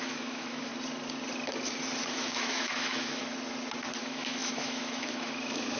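Soft rustling and small clicks of cotton cord being pulled by hand through the meshes of a knotted macramé net, mostly between about one and a half and five seconds in, over a steady low hum.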